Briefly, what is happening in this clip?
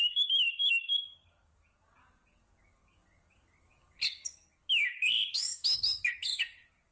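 Orange-headed thrush (anis merah) singing in four loud bursts of rapid, varied whistled phrases, with faint chirping between the bursts.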